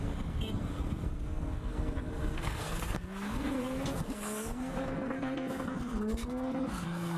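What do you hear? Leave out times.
Sport motorcycle engine running at speed under heavy wind rush.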